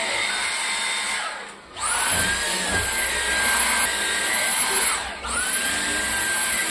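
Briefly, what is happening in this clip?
Cordless stick vacuum cleaner running on sofa upholstery with a steady high whine.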